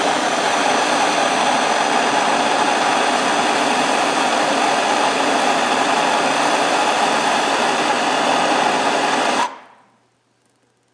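Handheld gas torch burning with a steady hiss as it heats a crimped battery-cable eyelet for soldering. It cuts out briefly just after the start, then runs evenly and is shut off a little after nine seconds in.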